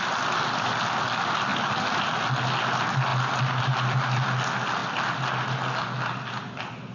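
Audience applause in a large assembly hall, a steady clatter of many hands that dies away near the end.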